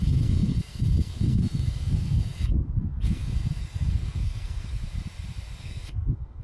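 Air hissing out of an inflatable kayak's valve in two steady spells of about three seconds each, stopping abruptly for about half a second between them and again near the end. Air is being let out because the gauge shows the pressure too high, in the yellow zone rather than the green. A low rumble runs underneath.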